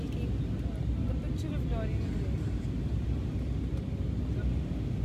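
Steady low roar of an airliner cabin in flight, engine and airflow noise, with faint snatches of passengers' voices over it.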